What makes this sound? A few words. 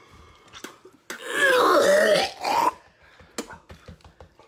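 retching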